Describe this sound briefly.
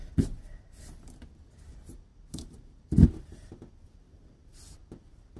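Needle-nose pliers and small parts handled on a tabletop: scattered clicks and knocks with light rubbing between.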